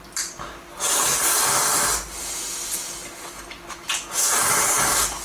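A person slurping jjamppong noodles twice, each a long, loud, noisy slurp of about a second. A short sharp click comes before each slurp.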